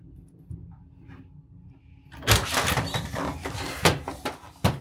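A glass-paned front door being opened: a quiet room for about two seconds, then a rush of noise with sharp clicks and knocks from the door and latch, the last shortly before the end.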